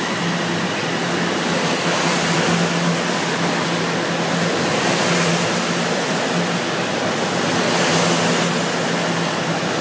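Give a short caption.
Toronto subway train pulling out of the station.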